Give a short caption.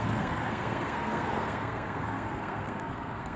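Traffic noise with a siren wailing.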